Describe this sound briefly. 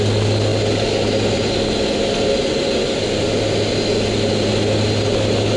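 Steady drone of a Dornier 228's twin Garrett TPE331 turboprop engines and propellers heard from inside the cabin in flight: an even low hum under a constant rush of noise.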